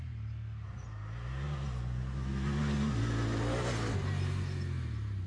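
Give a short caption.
Honda Talon 1000R side-by-side's parallel-twin engine driving hard on dirt trails. The engine note climbs and drops over and over as the throttle is worked and it shifts, growing louder each time the machine comes close.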